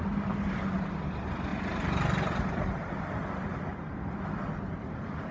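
Steady motor vehicle running noise with a low engine hum, swelling briefly about one and a half seconds in.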